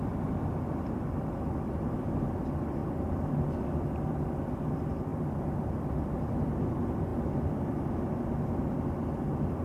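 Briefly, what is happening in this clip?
Steady road and engine noise of a car heard from inside its cabin while cruising.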